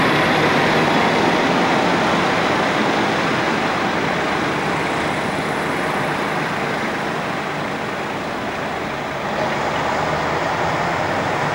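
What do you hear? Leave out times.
Street traffic: cars and a city bus running in slow traffic, a steady mix of engine and tyre noise.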